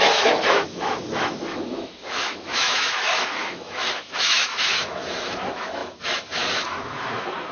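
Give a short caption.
The car's body being scrubbed by hand, heard from inside the car.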